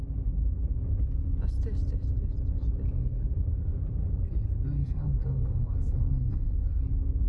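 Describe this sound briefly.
A Toyota sedan's engine and road noise heard from inside the cabin while driving slowly: a steady low rumble with a constant hum.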